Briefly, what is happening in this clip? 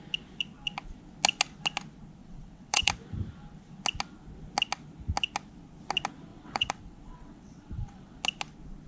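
Small push-button clicks on a MINI60 HF antenna analyzer, pressed over and over at an uneven pace, sometimes several in quick succession, as the analyzer is stepped through its settings.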